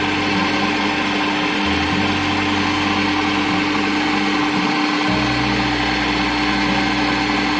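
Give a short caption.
Electric stand mixer running steadily at speed 4, its whisk beating egg whites in a metal bowl.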